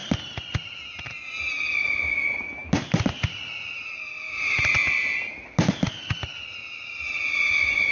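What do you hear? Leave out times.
Fireworks display.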